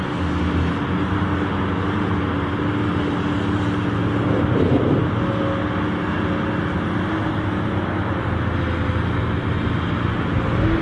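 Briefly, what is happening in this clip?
Komatsu crawler excavator running steadily with a held tone as its engcon tilting bucket digs into soil.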